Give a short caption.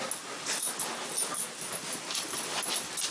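Two Siberian husky puppies play-fighting, with small dog vocal and breathing noises over scuffling on a fabric surface.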